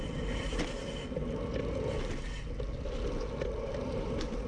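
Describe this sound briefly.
Heavy wind buffeting on a handlebar-mounted camera's microphone, with tyres hissing on a wet road, as a road bike rides through rain.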